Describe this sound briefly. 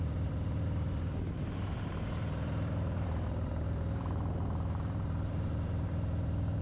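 Harley-Davidson Street Bob 114's Milwaukee-Eight 114 V-twin running through its exhaust at a steady engine speed.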